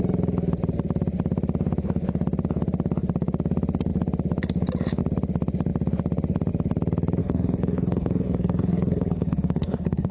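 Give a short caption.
Dirt bike engines heard from the rider's seat.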